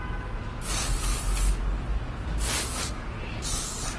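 Aerosol hairspray can spraying in three separate bursts: a longer one of about a second, then two shorter ones, the last near the end.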